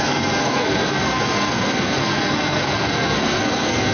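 Godrej heavy diesel forklift's engine running steadily, a dense even mechanical noise with a few faint steady tones in it.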